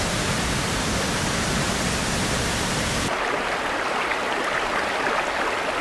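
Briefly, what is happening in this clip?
Steady rushing of a mountain river: water pouring over a small waterfall and running over rocks. The sound changes abruptly several times, now fuller with a low rumble, now thinner and hissier.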